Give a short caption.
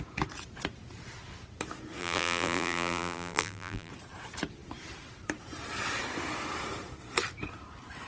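A plastic credit card scraping excess shaving cream and acrylic paint off a marbled paper sheet, in a few slow wet strokes with light clicks between them.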